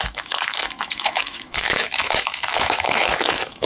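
Foil wrapper of a Pokémon trading-card booster pack crinkling and tearing as it is worked open by hand: a dense run of irregular crackles, loudest about two seconds in.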